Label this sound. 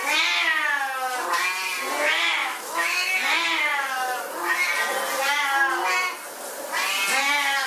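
cat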